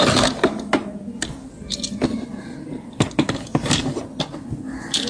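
Irregular light clicks and taps of small doll house pieces and a doll being handled and set in place, with a dozen or so scattered knocks.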